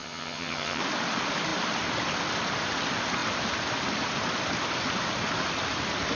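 A small cascade of a mountain stream running steadily over rocks, a continuous rush of water fading in about half a second in.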